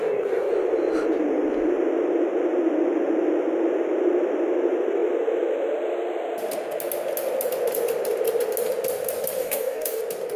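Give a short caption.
A steady sound-design drone that slowly wavers in pitch.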